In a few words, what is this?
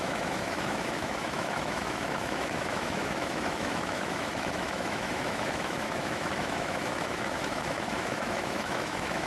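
rain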